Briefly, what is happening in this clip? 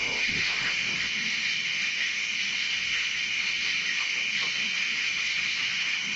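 Raccoons eating at a feeding table against a steady high-pitched chorus of night insects.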